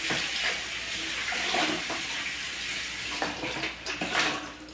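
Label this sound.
water tap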